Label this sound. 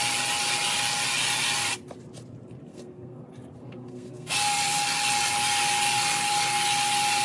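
hedge trimmer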